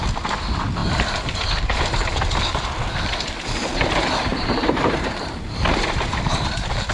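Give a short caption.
Mountain bike riding fast down a dirt trail: tyres rolling over dirt and the bike's chain and parts rattling on the bumps, with wind rumbling over the microphone.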